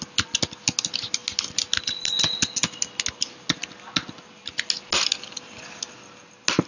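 Computer keyboard typing: a quick run of key clicks for about three and a half seconds, then two single, louder key or mouse clicks a second and a half apart.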